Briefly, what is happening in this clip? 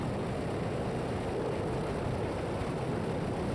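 Shvetsov ASh-82T radial piston engine of an Ilyushin Il-14P running on the ground soon after start-up, propeller turning.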